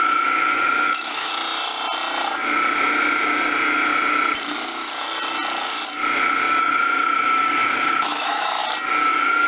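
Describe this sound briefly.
Stationary disc sander starts up and runs with a steady high motor whine.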